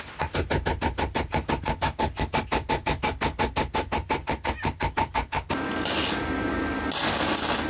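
Rapid, even hammer taps on short rebar pieces standing in a wooden block, about six a second. About five and a half seconds in they give way to the steady crackle and hiss of a stick arc welder joining the rebar, flaring louder twice.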